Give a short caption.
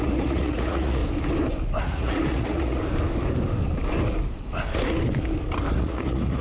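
Mountain bike descending a rocky trail: steady rush of wind on the camera's microphone and tyre rumble.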